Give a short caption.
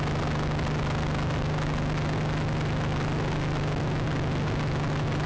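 Suzuki M109R (VZR1800) 1783 cc V-twin running at a steady motorway cruise, its drone holding one pitch throughout. Heavy wind rush lies over it on the microphone.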